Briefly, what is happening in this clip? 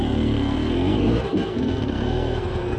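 Beta enduro motorcycle engine revving hard and unevenly under load on a steep rocky climb, the revs rising and falling again and again.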